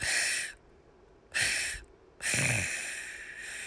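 Three loud, breathy hissing noises from a person, the first two short and the third longer, trailing off.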